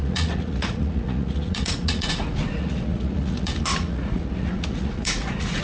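Side cutters snipping zip ties on foam-wrapped e-trike packing: scattered sharp clicks at irregular intervals over a steady low hum.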